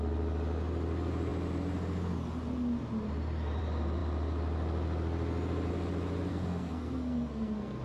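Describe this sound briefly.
Caterpillar diesel in a 1984 Peterbilt 362 cabover running hard under load through its exhaust stacks as the truck works up through the gears.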